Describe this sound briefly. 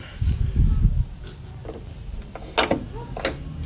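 Handling noise from a hood gas strut's end clip being worked by gloved hands.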